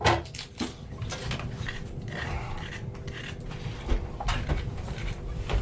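Small knife scraping and cutting as an onion and then a carrot are peeled by hand, heard as irregular scrapes and small knocks.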